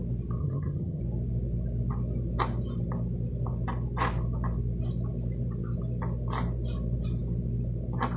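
Mechanical pencil drawing short sketch lines on paper: light irregular scratches, a few stronger strokes in the second half. A steady low hum runs underneath.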